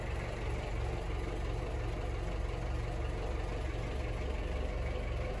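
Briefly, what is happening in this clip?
Inboard boat engine idling steadily, heard close up in the engine compartment, with an even low pulsing beat.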